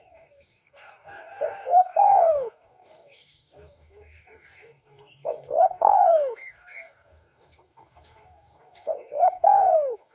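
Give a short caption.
Male spotted dove cooing.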